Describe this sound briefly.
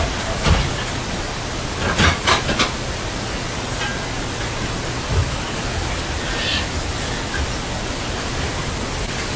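Ghost-box software output.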